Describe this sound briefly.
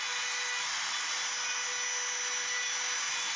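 Handheld router running at full speed with a steady high whine, its bit cutting wood as it is worked back and forth to clear out the waste of a door-hinge mortise.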